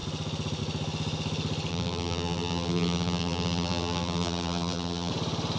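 Honda C70 step-through motorcycle's single-cylinder four-stroke engine idling steadily.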